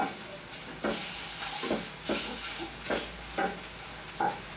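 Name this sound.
stirring spoon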